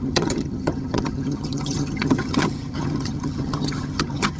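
A string of sharp knocks and clunks from a pedal-drive kayak and its gear being handled and launched at the water's edge, over a steady low rumble of wind on the microphone.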